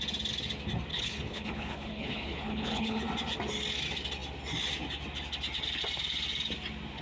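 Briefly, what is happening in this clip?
SANY SY220 crawler excavator's diesel engine running steadily while it works a rock pile, with repeated knocks and scrapes of stone against the steel bucket.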